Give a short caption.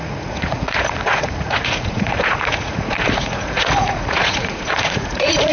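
Footsteps crunching on gravel, in irregular short steps.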